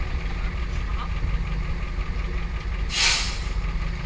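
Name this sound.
truck engine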